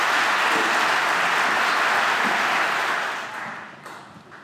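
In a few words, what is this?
applause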